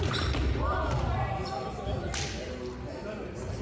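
Volleyball rally in a gym: sharp smacks of the ball being hit near the start and again a little past two seconds, with thuds on the hardwood floor and players' shouts, all echoing in the large hall.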